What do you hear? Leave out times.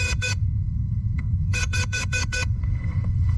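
Morse code (CW) tones from an Elecraft KH-1 handheld transceiver: one pitched beep keyed on and off in about nine quick groups of dits and dahs during a contact. A steady low rumble runs underneath.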